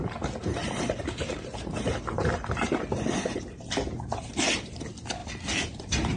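Bullmastiff eating from a glass bowl: irregular chewing, crunching and mouth smacks, with one louder sharp click about four and a half seconds in.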